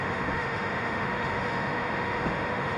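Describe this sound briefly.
Hydraulic crane's diesel engine running, heard from the operator's cab.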